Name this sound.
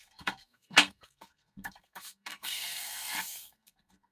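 electric screwdriver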